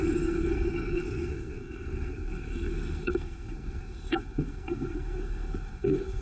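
Riding noise picked up by a bicycle-mounted camera: a steady rumble that fades as the bike slows to a stop. Then a handful of sharp knocks and rattles from the bike and camera mount, the loudest about halfway through.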